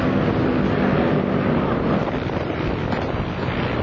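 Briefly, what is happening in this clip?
Motorcycle engines running at a race circuit, mixed with wind buffeting the microphone.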